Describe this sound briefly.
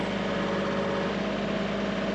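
An engine running steadily at one constant speed, with no revving up or down.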